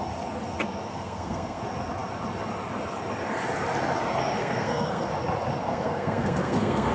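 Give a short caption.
Footsteps and the rattle of duty gear picked up by a body-worn camera on a walking officer.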